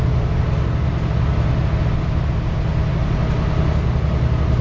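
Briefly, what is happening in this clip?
Cummins ISL9 diesel of a New Flyer Xcelsior XD40 city bus heard from inside the passenger cabin while under way: a steady low engine drone mixed with road noise and light rattles.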